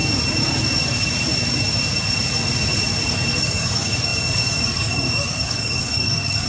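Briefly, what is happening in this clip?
Steady high-pitched insect drone, one unbroken tone, over a constant low rumble.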